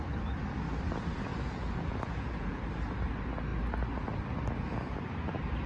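Wind buffeting the microphone, a steady low rumble, with the hum of street traffic behind it.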